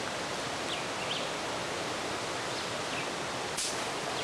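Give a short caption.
Steady outdoor hiss in dense vegetation, broken by a handful of sharp snaps or clicks.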